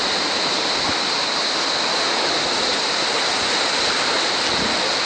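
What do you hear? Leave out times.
Mediterranean surf breaking and washing over a rocky shore.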